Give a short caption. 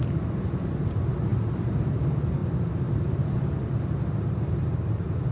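Steady road and engine noise heard inside a car cabin at highway speed, with a strong low hum.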